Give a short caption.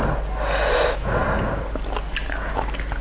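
Close-miked eating sounds.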